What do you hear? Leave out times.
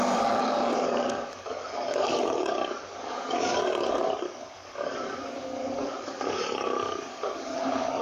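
Lion roaring in repeated rough bouts.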